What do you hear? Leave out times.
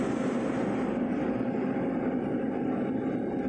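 A ship's deck crane hydraulic machinery running during crane operation, heard inside the crane house: a very loud, steady mechanical din with a continuous hum. The noise comes from the hydraulics.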